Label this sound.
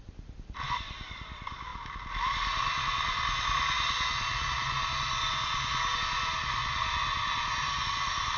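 chainsaw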